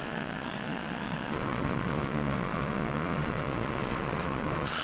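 Steady hurricane wind and rain noise with a vehicle's engine hum underneath. The sound changes abruptly and gets louder about one and a half seconds in, with a few short knocks.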